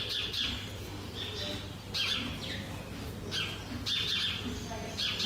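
Small birds chirping: clusters of quick, high, downward-sweeping chirps about every second, over a faint steady low hum.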